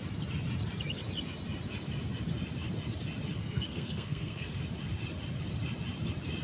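Outdoor ambience: a steady low rumble, with faint, scattered high chirps and ticks over it.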